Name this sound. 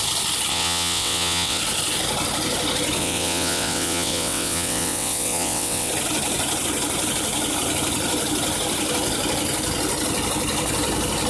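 steam locomotive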